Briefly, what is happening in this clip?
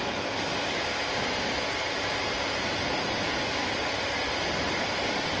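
Panasonic hand-held hair dryer running steadily: a constant rush of air with a faint, even hum in it.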